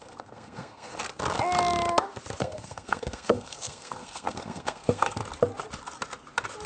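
Packaging being handled as a plastic art desk case is opened: crinkling and rustling with scattered clicks and light knocks of plastic. A louder patch about one and a half seconds in carries a brief steady tone lasting about half a second.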